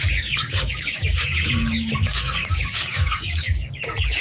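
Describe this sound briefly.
A flock of chickens clucking and peeping, with short scraping strokes and clicks from a knife working the sap off an aloe vera leaf.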